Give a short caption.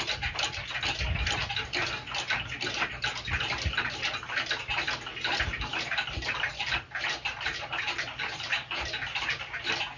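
Many mechanical pendulum clocks ticking at once and out of step, making a faint, dense, uneven patter of ticks.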